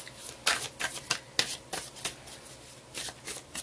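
Tarot cards being shuffled and handled, a faint run of quick, irregular card snaps and flicks.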